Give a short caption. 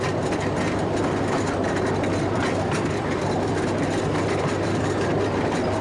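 Miniature railway train running along narrow-gauge track: a steady rumble of the carriage wheels on the rails with fast, continuous clicking and a low steady hum underneath.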